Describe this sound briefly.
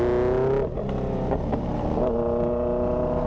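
Motorcycle engine pulling under way.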